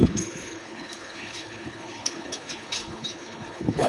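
Steady low hum of an electric motor. A loud thump comes just after the start, and a few light clicks follow about halfway through.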